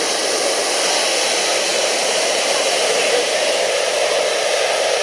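Steady rushing beach ambience of surf and wind, without a break.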